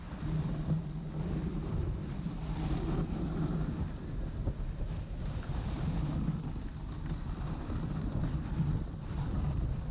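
Steady rushing noise of a two-dog sled moving along a snow trail: wind on the microphone and the sled's runners sliding over snow.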